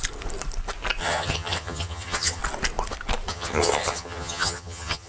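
A woman chewing roast duck close to a lapel microphone, with many irregular wet mouth clicks and smacks.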